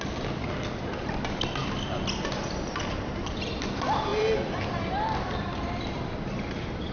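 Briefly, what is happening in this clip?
Badminton rally: rackets hitting the shuttlecock in sharp irregular cracks, with players' footsteps and shoes on the wooden court floor and players' voices now and then, in a large sports hall.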